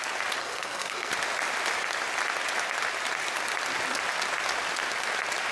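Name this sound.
audience applause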